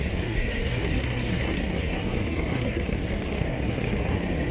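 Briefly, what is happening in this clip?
Go-kart engine running hard at racing speed, heard from on board the kart with wind rushing over the microphone.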